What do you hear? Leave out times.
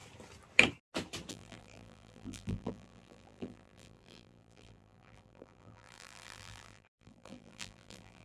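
Handling noises with no speech.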